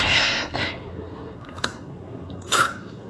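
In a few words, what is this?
chewing chips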